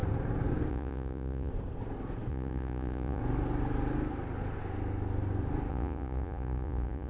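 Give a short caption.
Motorcycle engine running steadily while the bike rides, its note wavering a little with the throttle, over a haze of road and wind noise.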